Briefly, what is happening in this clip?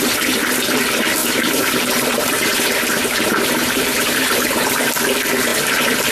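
A steady rush of running water.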